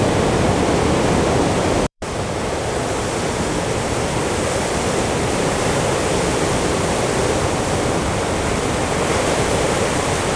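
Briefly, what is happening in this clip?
Steady rushing surf on a rocky boulder shore, an even roar of water with no distinct wave breaks.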